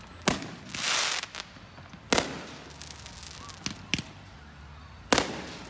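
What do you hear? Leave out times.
Aerial firework shells bursting overhead: a series of sharp bangs at irregular intervals, several trailing off in an echoing rumble.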